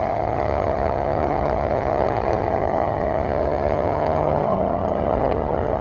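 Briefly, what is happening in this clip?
UAZ-469 off-road vehicle's engine running as it drives through tall grass, getting louder as it approaches.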